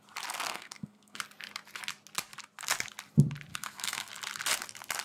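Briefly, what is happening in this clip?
Small clear plastic bags crinkling and rustling in irregular bursts as hands handle them and open one holding a set of dice.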